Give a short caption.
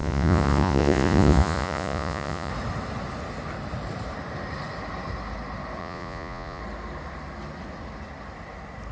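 Bodensee-Oberschwaben-Bahn Stadler Regio-Shuttle RS1 diesel railcar passing close by: diesel engine running and wheels on the rails.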